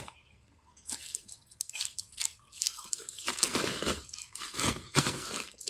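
Crinkling of a woven plastic sack being handled as fish are put into it, followed by louder irregular crunching of dry leaves underfoot from about three and a half seconds in.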